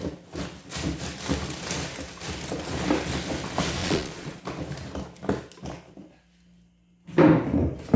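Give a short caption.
Plastic-wrapped frozen food crinkling and rustling as packages are shifted about inside a chest freezer, with small knocks among the wire baskets.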